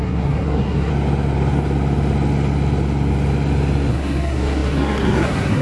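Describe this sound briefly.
Claas tractor's diesel engine running steadily as the tractor drives past on the road.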